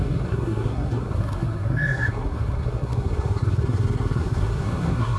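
Motorbike engine running at low speed with street traffic noise, heard from on the bike. There are two short high tones, about two seconds in and near the end.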